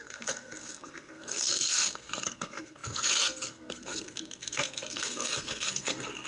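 Paper and cardboard packaging of a Pokémon card pack being torn and crinkled by hand. It rips loudly about a second in and again about three seconds in, with a click past the middle and softer crinkling after.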